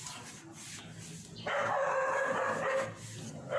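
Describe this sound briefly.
A dog barking.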